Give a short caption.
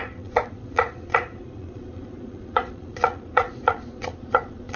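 Kitchen knife chopping garlic cloves on a wooden cutting board.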